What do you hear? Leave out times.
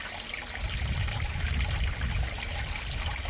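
Water trickling steadily, as from a small stream or spring.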